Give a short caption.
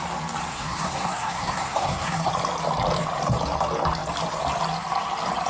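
Water running from a tap in a steady splashing stream.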